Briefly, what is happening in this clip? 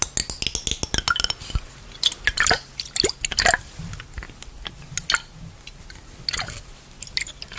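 Fast fingernail tapping and scratching on a metal spray bottle held right against the microphone, the metal ringing under the taps.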